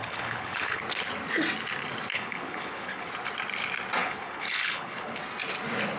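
Small plastic toy tipper truck being handled: scattered sharp clicks of hard plastic parts, and short scrapes as its plastic wheels are pushed across rough concrete about three and a half to four and a half seconds in.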